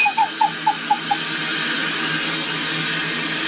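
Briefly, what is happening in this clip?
A steam locomotive gives off a loud, steady hiss of escaping steam.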